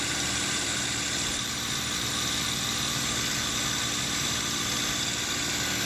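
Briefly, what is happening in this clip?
Steady drone of a P-51D Mustang's Packard Merlin V-12 engine and propeller in cruising flight, heard from inside the cockpit with the rush of the slipstream.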